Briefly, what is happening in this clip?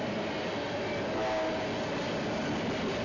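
Freight train of loaded tank cars passing close by: steel wheels rolling on the rails in a loud, continuous rumble and clatter, with a steady ringing tone running through it.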